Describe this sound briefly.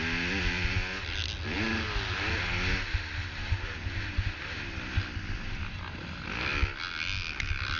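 Motocross dirt bike engine revving hard up and down through the gears at race speed, heard close up from a camera on the bike, with wind rumble and knocks from the rough track.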